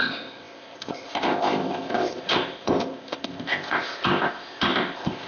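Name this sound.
hammer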